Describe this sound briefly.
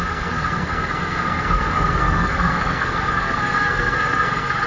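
Motorcycle engine running steadily as the bike rides slowly along a rough road.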